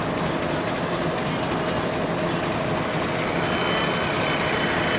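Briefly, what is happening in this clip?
Diesel locomotive running slowly across the yard points: a steady engine rumble mixed with wheel and rail noise.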